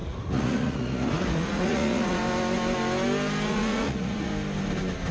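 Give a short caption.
Classic Mini's A-series four-cylinder engine working hard, heard from inside the cabin.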